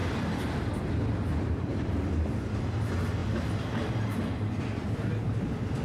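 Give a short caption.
Union Pacific double-stack intermodal well cars rolling past close by: a loud, steady rumble of steel wheels on rail, with clacking from the wheels here and there.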